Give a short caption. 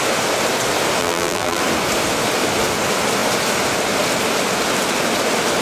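Heavy rain pouring down in a thunderstorm, a steady loud hiss of rain on flooded ground.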